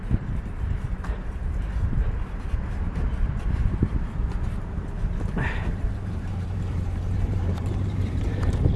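Wind rumbling on a handheld phone's microphone, with small handling knocks. A low steady hum joins in during the second half.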